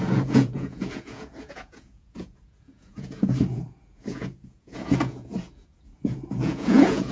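A portable camping toilet being unfolded and its plastic parts fitted by hand: irregular knocks, clicks and rubbing in several short bursts, the loudest near the end.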